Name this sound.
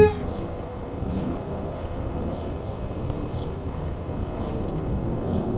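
train horn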